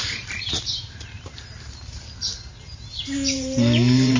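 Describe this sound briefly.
Small birds chirping in the background.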